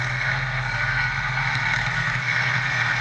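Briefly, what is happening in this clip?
Yamaha XJR1300 inline-four motorcycle engine in a Legend Car racing car under load on track, heard from inside the cockpit. The revs repeatedly drop and climb again as the car brakes and accelerates.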